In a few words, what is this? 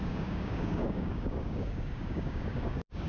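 wind noise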